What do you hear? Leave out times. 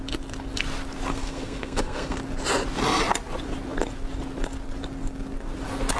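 Close-miked eating: biting and chewing soft baked food, with many small wet mouth clicks and smacks.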